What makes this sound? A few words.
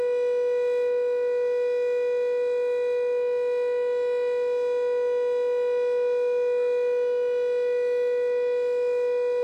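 siren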